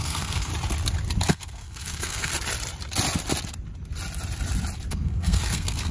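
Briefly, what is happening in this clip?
Plastic snack wrappers crinkling and cardboard boxes scraping and knocking as packs are rummaged out of cartons.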